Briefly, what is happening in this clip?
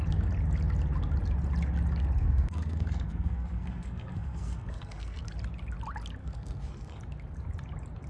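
Shallow creek water trickling and gurgling over rocks, with small scattered drips and bubbles.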